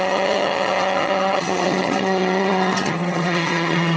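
Car-chase sound from a film on DVD, played through a car's stereo speakers: car engines running and revving with slowly gliding pitch.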